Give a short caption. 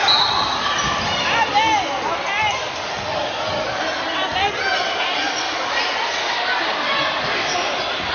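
A basketball bouncing on a hardwood gym floor amid crowd chatter and voices echoing in a large hall.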